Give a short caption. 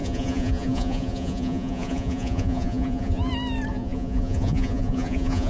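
Water lapping against shoreline rocks with low wind rumble and a steady low hum.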